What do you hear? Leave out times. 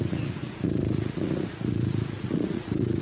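Domestic cat purring close up, a faint low pulsing rumble that keeps on without a break.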